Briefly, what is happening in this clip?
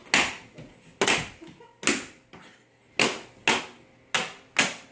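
Hard plastic TV remote clacking against a hardwood floor as a crawling baby slaps it down with each hand movement.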